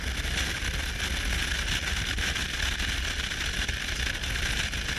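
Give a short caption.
Motorcycle cruising at steady highway speed: a constant low engine drone under heavy wind rush on the microphone.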